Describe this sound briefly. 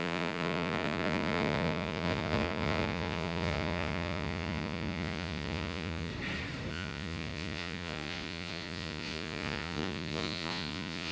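Freight train of grain wagons behind a class 155 electric locomotive passing.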